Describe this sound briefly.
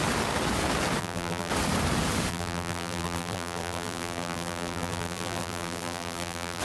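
Heavy downpour of rain making a steady hiss.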